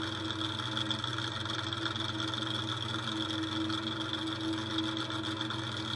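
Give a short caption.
Demolition derby truck's engine idling steadily, heard from inside the stripped cab.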